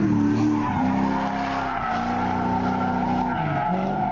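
Drift car sliding: the engine held high in the revs with a steady tire squeal. The engine note dips and picks up again about three and a half seconds in.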